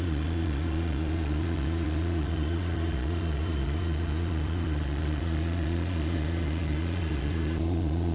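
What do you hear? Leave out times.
Compact tractor engine running steadily at a constant idle speed.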